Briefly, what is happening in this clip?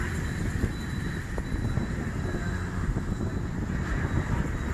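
City bus driving along a road, heard from inside at an open window: engine and road noise mixed with wind rushing past the microphone.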